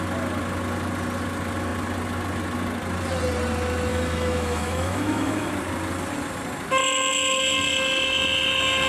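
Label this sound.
vehicle horn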